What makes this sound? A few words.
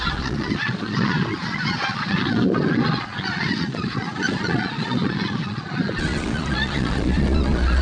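geese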